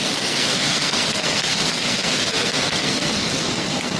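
Audience applause after a point in an arena, slowly dying away.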